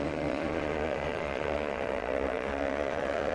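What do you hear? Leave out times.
A vehicle passing out of sight.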